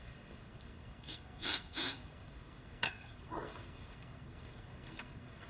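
Aerosol can of engine starting fluid sprayed in two short hissing squirts, with a fainter squirt just before them, followed by a single sharp click.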